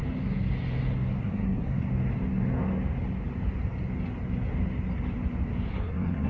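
Steady low rumble and hum of a moving vehicle, with an even rush of noise over it and no sudden events.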